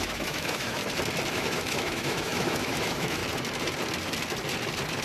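Hail and heavy rain hitting a car's roof and windows, heard from inside the cabin: a dense, steady patter of many small impacts.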